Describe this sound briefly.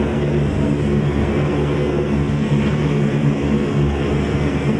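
Turboprop engines of a C-130J Hercules running steadily, a constant propeller drone with several even tones over a hiss.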